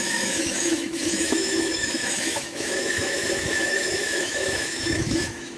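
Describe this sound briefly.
Small electric motor of a cordless handheld 4-in-1 kitchen chopper running, its spinning head pressed against a wet stainless steel sink.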